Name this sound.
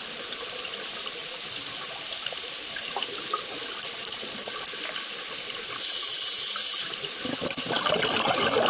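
scuba bubbles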